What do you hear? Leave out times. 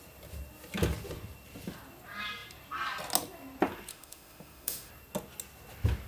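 Irregular handling clicks and knocks as a metal-cased inverter is set down on the bench and alligator-clip leads are picked up and clipped onto a battery terminal.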